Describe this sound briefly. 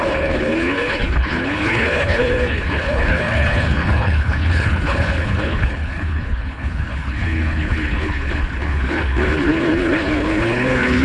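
Single-cylinder two-stroke motocross bike, a 1985 Honda CR250R, at full race pace: the engine revs climb and fall again and again as it accelerates and shifts gear, over a heavy low rumble.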